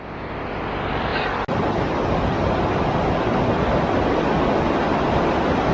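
Steady rushing outdoor noise, fading in over the first second, with a split-second dropout about one and a half seconds in.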